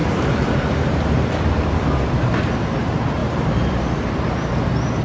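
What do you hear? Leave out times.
City street traffic: road vehicles running past with a steady, dense rumble.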